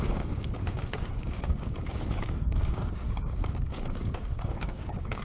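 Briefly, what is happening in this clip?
Downhill mountain bike descending a rough, rocky trail at speed: a steady rumble of tyres on dirt and stones under a constant rattle and knocking of the bike's chain, frame and suspension over rocks and roots.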